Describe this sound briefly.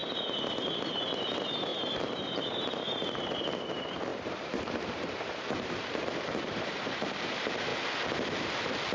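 Starmine fireworks barrage: a dense, continuous run of shell reports and crackling that echoes off the surrounding hills.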